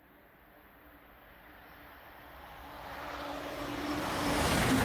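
Amtrak Avelia Liberty high-speed electric trainset approaching at speed, a rushing sound that builds steadily louder as it nears and is loudest and brightest near the end.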